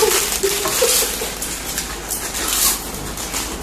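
Plastic chip packets crinkling and rustling as they are torn open, with chips being crunched, and a few short pitched vocal sounds in the first second or so.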